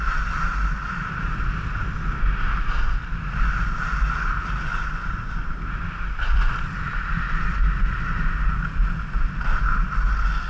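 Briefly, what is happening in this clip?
Wind rumbling over an action camera's microphone while skiing downhill, with the steady hiss of skis sliding and carving on groomed snow that swells and eases with the turns.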